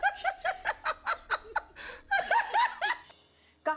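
A person laughing in a quick run of short, high-pitched bursts, about five a second with breathy catches between them, stopping about three seconds in.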